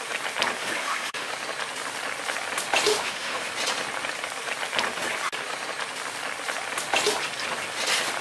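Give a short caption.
Large aluminium pot of sujebi soup at a rolling boil on a gas stove: a steady bubbling with many small irregular pops.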